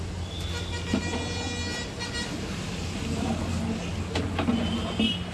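A vehicle horn sounds for about two seconds, with a shorter toot near the end, over a steady low hum of traffic. Later a long metal paddle stirs thick lentil gravy in a large metal pot, knocking against it a couple of times.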